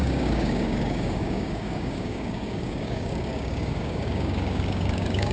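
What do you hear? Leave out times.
Antique cars driving past one after another, their engines running with a low hum.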